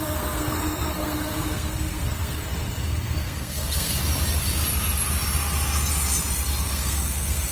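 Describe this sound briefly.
A freight train rolling past with steady squealing tones from its wheels over the rumble of the cars.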